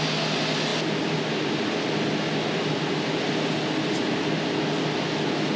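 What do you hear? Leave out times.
Brazing torch flame hissing steadily while it heats a coupled copper refrigerant line joint, over a steady low machine hum.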